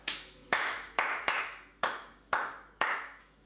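Hands clapping seven times at about two claps a second, each clap followed by a short echo; the claps stop about three and a half seconds in.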